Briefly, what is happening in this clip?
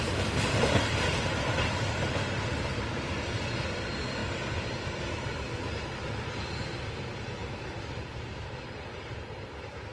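Freight train of open gondola wagons rolling past, steel wheels clattering over the rail joints in a dense, steady rhythm.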